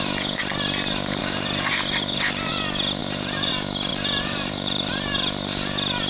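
Crickets chirping faintly in a steady pulsing trill, with fainter wavering chirps underneath. A sharp click about half a second in, with a few softer clicks around two seconds and again near seven seconds.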